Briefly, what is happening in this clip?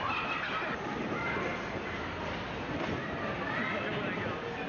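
Voices, several at once, overlapping continuously at a steady loud level.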